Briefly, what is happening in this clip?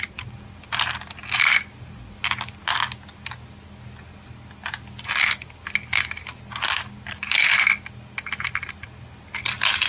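Irregular sharp clicks, taps and short crunchy rattles: a hard plastic toy shark's jaws picking up candy-coated chocolates (M&M's), with the candies clacking against the plastic. A faint steady low hum runs underneath.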